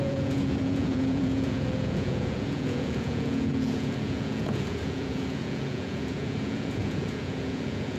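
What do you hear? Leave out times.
Alexander Dennis Enviro400 double-decker bus on the move, heard from inside the passenger cabin: engine and drivetrain drone over road noise.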